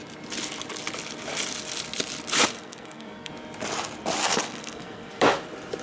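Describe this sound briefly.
Plastic wrapping crinkling as an item is unwrapped by hand, in several short rustles.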